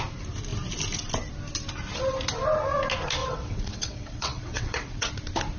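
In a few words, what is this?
plastic case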